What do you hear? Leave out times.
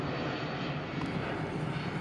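Twin-engine jet airliner passing low overhead, its engines a loud, steady rumble with a whine that slowly falls in pitch.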